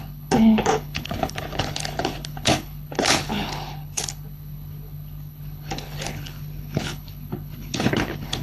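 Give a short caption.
Scissors snipping through a stiff plastic blister pack: a run of sharp clicks and crackles.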